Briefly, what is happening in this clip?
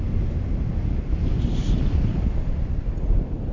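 Wind buffeting the microphone of a camera on a tandem paraglider in flight: a loud low rumbling rush that swells and eases.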